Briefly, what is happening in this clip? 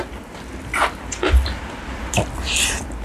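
Close-miked mukbang eating sounds: two people chewing and biting mouthfuls of rice and egg-and-potato curry eaten by hand, with scattered short mouth clicks and smacks.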